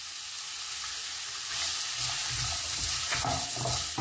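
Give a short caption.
Sliced onions sizzling in hot olive oil in a nonstick pan.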